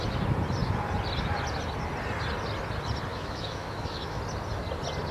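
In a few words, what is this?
crow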